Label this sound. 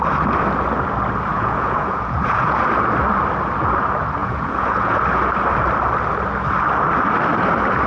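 waves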